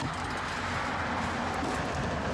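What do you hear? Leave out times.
Wooden beehive boxes and covers being handled and lifted off: scattered sharp knocks and scrapes of wood on wood.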